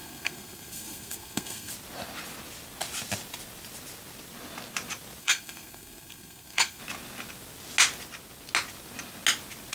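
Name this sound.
plastic wrap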